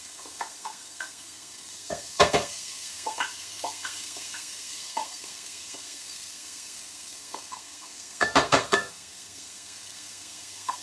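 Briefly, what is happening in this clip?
Spice paste being scraped from a container into a cooking pot.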